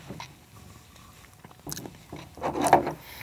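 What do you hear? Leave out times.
A leather tie string being pulled out of a slot concho with needle-nose pliers: a few short rubbing sounds and small clicks of leather and metal.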